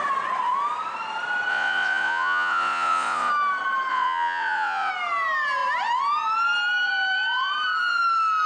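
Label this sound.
siren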